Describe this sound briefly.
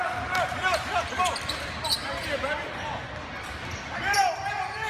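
Basketball game sound in a gym: a basketball bouncing on the hardwood court, with players' and spectators' voices calling out, echoing through the hall.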